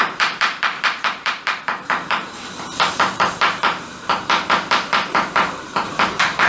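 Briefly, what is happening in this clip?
A mallet striking a wooden chisel held on a person's towel-covered lower back.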